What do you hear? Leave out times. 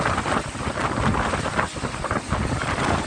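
Steady wind buffeting the microphone over the running engine and rushing water of an open speedboat under way at speed.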